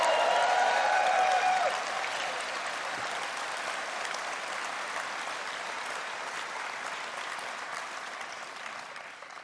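A large hall audience applauding. The clapping is loudest for the first couple of seconds, then settles and dies away near the end.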